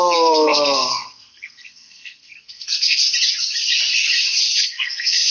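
A drawn-out voice for about a second, then, after a short pause, a steady hiss of water spraying onto a dog's coat during its bath.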